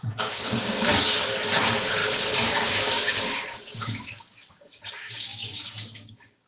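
Kitchen tap running into a sink for about three seconds, then turned on again briefly after a short pause.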